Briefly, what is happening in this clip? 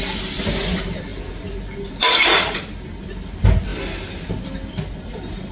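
Kitchen clatter.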